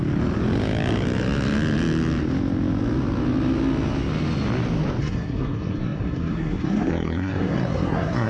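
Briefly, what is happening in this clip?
Dirt bike engine revving hard and easing off again and again through the gears at race pace, heard on board the bike, with rough noise from the ride over it.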